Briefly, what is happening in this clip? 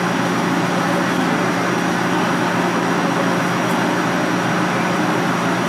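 Kitchen ventilation fan running: a steady rushing noise with a low hum and a thin, high, steady whine.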